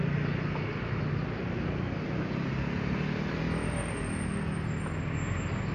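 A steady, low engine rumble heard from a distance over a general hiss, growing a little louder just after the start.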